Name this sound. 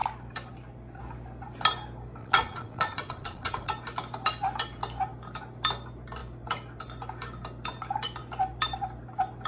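spoon stirring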